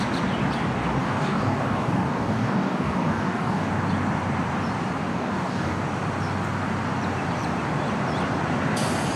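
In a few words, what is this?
traffic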